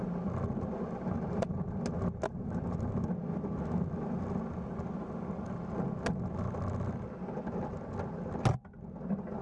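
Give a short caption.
Suzuki Carry mini truck driving slowly while plowing snow, its engine and tyres running steadily as the plow blade pushes snow, heard from close beside the front wheel. A few sharp knocks break the steady noise.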